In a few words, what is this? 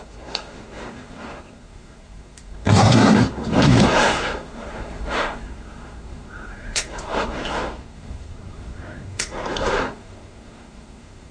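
scissors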